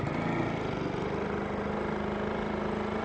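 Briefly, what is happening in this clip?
Old Bajaj Super scooter's two-stroke engine running at raised revs under load, turning a rope winch drum fitted in place of its rear wheel to hoist a load.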